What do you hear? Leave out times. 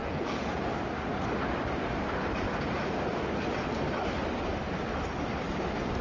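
Old-type passenger coaches rolling slowly over the rails and points on arrival: a steady rumble of steel wheels with a few scattered clacks.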